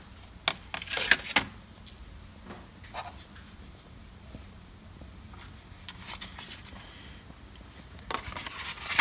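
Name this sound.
box handling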